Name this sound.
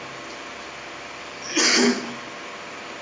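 cough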